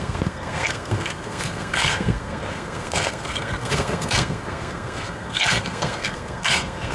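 Snow crunching in a series of sharp, irregular crunches about a second apart.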